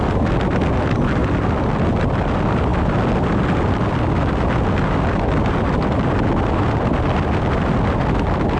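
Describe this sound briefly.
Steady wind rush on a car-mounted GoPro Hero 7's microphone, mixed with the car's tyre and road noise while driving.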